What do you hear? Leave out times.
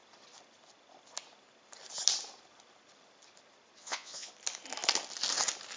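Plastic shrink wrap being torn and peeled off a Blu-ray case: irregular crinkling and crackling that comes in bouts, with quieter moments in between.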